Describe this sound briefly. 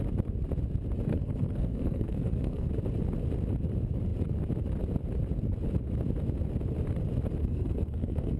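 Steady low rush of wind and engine from a touring motorcycle cruising along the road, picked up by a camera mounted on the bike.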